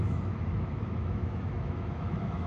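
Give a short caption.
Passenger train car running at speed, heard from inside: a steady rumble of the wheels on the track with a faint, high, steady whine over it.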